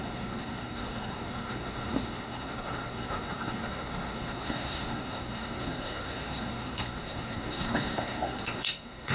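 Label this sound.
marker pen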